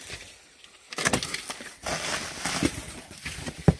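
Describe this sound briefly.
A cardboard box and plastic-wrapped packs being handled and opened: rustling and crinkling, with several sharp clicks and knocks.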